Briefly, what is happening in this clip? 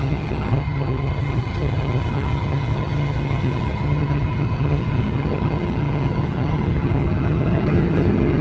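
7 line subway train (R188 cars) standing in the station.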